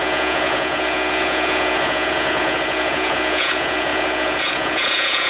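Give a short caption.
A steady, unchanging mechanical hum like a small engine running.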